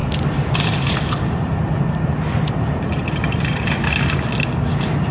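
A steady low hum, with faint scattered rustles and light clicks and jingles from a dog running about on wood mulch with a large stick, its collar tags jingling.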